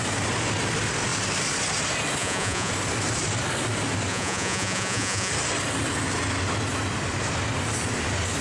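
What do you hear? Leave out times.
Union Pacific diesel freight locomotives sound two blasts on their multi-tone air horn for the grade crossing.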